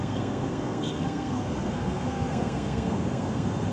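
Manila LRT Line 1 light rail train moving along the platform: a steady running rumble of wheels and traction gear, with a couple of faint clicks about a second in.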